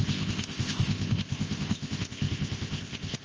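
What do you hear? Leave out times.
A small engine running steadily with a fast, even low throb.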